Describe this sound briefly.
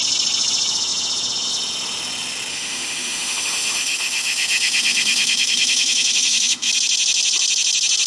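Cicada singing: a loud, shrill, pulsing buzz that rises and falls in loudness.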